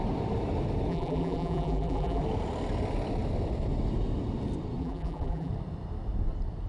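Class 150 Sprinter diesel multiple unit moving along the platform: a steady low rumble from its diesel engines and wheels, easing slightly near the end.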